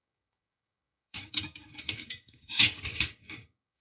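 Steel clutch plates from a 1924 Bugatti Brescia clutch clinking and clattering together as they are handled and set down on a cutting mat, a burst of about two and a half seconds starting just over a second in and loudest about halfway through.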